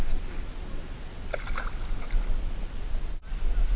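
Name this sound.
fish splash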